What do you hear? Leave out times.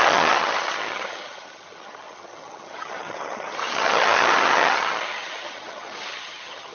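Ocean surf.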